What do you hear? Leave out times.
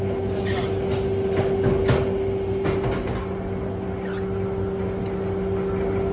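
Workshop machinery running with a steady hum, under irregular metal clanks and knocks as steel carriage bolts are handled and fed into a press die.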